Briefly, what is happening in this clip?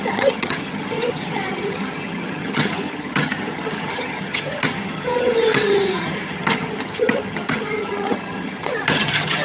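A basketball bouncing on a concrete driveway, dribbled unevenly by a child.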